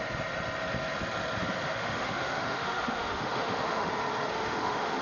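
Large diesel-pusher motorhome engine idling steadily, a continuous rumble with a steady whine running over it.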